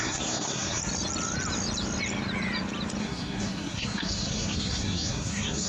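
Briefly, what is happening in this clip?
A busy chorus of small birds chirping and calling, many short notes and quick up-and-down whistles throughout, over a low background rumble.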